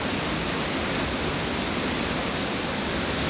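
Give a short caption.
The Bussento river rushing through a narrow rocky gorge, a loud steady rush of white water over boulders.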